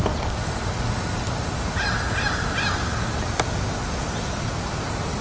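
A bird calling about four times in quick succession about halfway through, over a steady low outdoor rumble. A faint click follows a little later.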